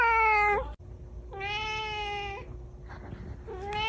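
A cat meowing three times: a loud meow that falls in pitch, then a longer steady one, then a short one near the end.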